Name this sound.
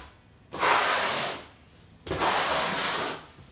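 trowel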